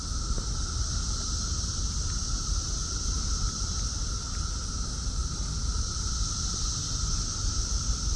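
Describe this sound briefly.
Brood X periodical cicadas in a dense, steady chorus: a continuous high-pitched drone with a fainter, lower steady hum beneath it.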